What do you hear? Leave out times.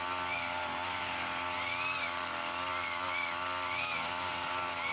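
Backpack brush cutter's small petrol engine running steadily under load while cutting grass.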